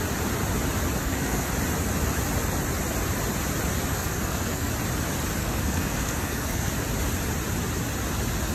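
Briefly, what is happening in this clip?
Tännforsen, a large waterfall, giving a loud, steady rushing roar of falling white water with no letup.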